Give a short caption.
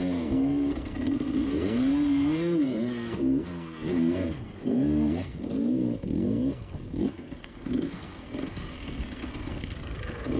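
Dirt bike engine revving hard in repeated throttle bursts.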